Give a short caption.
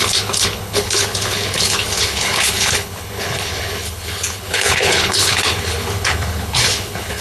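Plastic wrapping being cut and pulled off a raw whole chicken: crinkling and rustling of the bag.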